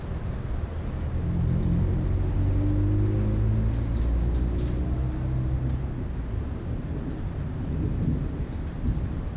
Bitan Rd., Xindian Dist., New Taipei City - in front of the store
In the street, in front of the store, Thunder, Traffic Sound
28 July 2015, 15:10